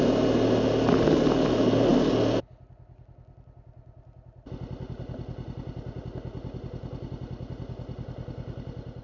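Motorcycle engine and wind rush at road speed, cut off suddenly about two and a half seconds in. Then a motorcycle engine runs at low revs with an even pulsing beat, growing louder about four and a half seconds in as the bike comes closer, and fades out near the end.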